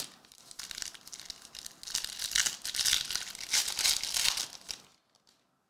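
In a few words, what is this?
foil wrapper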